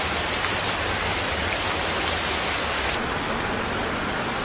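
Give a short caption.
Steady rain falling, spliced from separate recordings.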